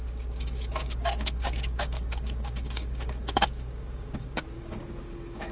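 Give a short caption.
Opened Manila clams being picked out of a frying pan into a stainless-steel bowl.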